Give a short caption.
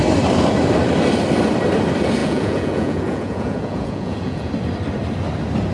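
Freight train of boxcars, gondolas and covered hoppers rolling past close by: a steady loud rumble of steel wheels on the rails.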